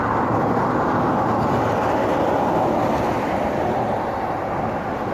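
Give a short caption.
Car traffic on a wet road.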